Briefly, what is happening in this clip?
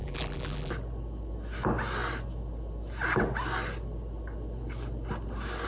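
Knife chopping mushrooms on a wooden cutting board.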